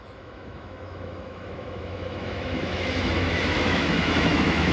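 Class 158 diesel multiple unit approaching and passing by, its low engine drone and rushing noise growing steadily louder and loudest near the end.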